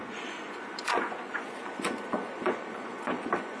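Small irregular clicks and taps from handling an EVGA GeForce 8800 GT's heatsink cooler and circuit board, as the cooler is lowered back onto the board on a wooden table.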